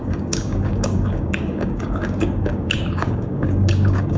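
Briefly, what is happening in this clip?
Close-miked chewing and biting of sea-snail meat in chilli sauce, with many short wet mouth clicks and smacks.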